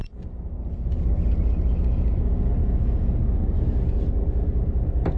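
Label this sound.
boat engine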